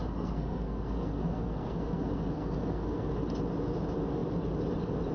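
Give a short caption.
Steady in-flight cabin noise of an Airbus A319 airliner: the constant low rumble of its jet engines and the airflow over the fuselage, heard inside the cabin.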